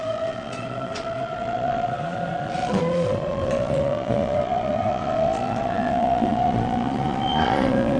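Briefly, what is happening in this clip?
E127 series electric train's inverter and traction motors whining as it pulls away and speeds up. The whine rises in pitch, drops back and climbs again several times, with a few sharp clicks and a growing running rumble.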